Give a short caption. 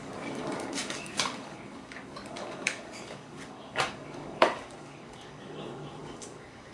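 Clear plastic packaging bags crinkling and rustling as small parts are unwrapped, with several sharp taps of hard plastic parts.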